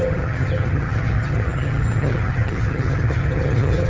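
A bird giving a few short, low calls near the start and again near the end, over a steady low hum.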